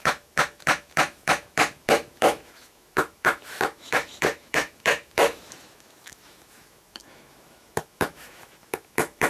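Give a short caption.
Shoemaker's hammer driving small nails into a stack of leather heel lifts to fix them.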